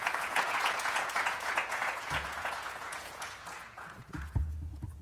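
Audience applause, a dense patter of many hands clapping that dies away after about three and a half seconds. It is followed by a few low thumps.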